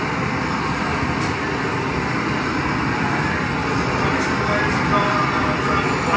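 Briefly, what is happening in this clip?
Hand-held gas torch burning steadily as its flame heats a glass piece on a blowpipe, a constant even rushing noise.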